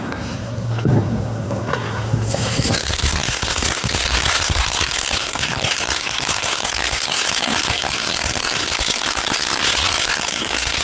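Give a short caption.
Ground fountain firework spraying sparks.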